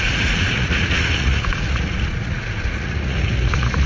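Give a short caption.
Lifeboat's diesel engines running steadily under way, with rushing water and wind blowing across the microphone.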